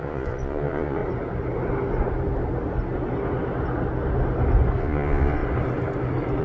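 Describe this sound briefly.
A distant engine droning steadily under a wash of outdoor noise, slowly growing louder.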